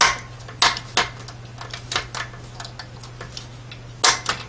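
Sharp clicks and clacks of plastic and sheet steel as a black part is worked loose by hand from the steel chassis of a dismantled DVD player: three in the first second or so, then a louder one near the end. A steady low hum sits underneath.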